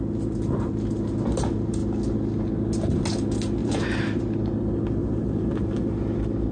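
Kittens tussling on a hardwood floor: scattered soft taps and scuffles of paws and bodies, with one louder thump about two and a half seconds in, over a steady low hum.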